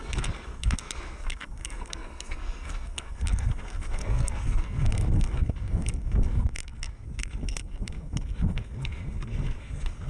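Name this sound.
wind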